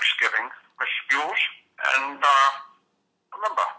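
Speech only: a man's voice speaking in a recorded telephone message, the words not caught by the transcript.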